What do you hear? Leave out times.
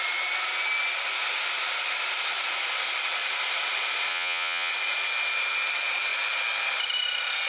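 High-speed router spindle on an industrial robot arm milling a block: a steady high whine over a loud hiss of cutting.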